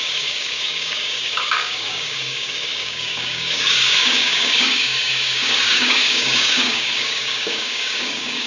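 Chopped tomatoes and green chillies sizzling in hot oil with fried onions in an aluminium pot. The sizzle grows louder about halfway through as a wooden spoon stirs the mix.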